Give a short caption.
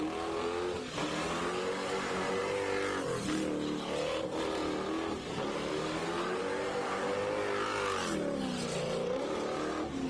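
A car doing donuts.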